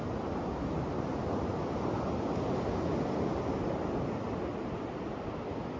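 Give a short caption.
Ocean surf breaking and washing up a sandy beach.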